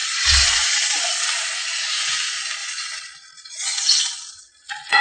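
Salmon fillets sizzling in a hot frying pan, the hiss dying away about three seconds in as the pan comes off the heat, with a brief sizzle again around four seconds. A sharp metallic clink near the end is the loudest sound.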